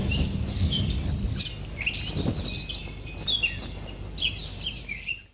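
Birds chirping: many short, quick calls and rising and falling whistles over a faint background hiss. The sound cuts off suddenly to silence about five seconds in.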